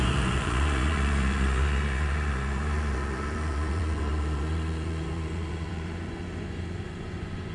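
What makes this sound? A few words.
engine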